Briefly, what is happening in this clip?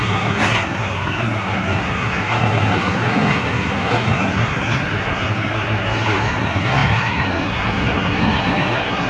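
Diesel engines of Kubota farm tractors and other heavy equipment running steadily as a slow convoy passes close by, with their road and engine noise overlapping.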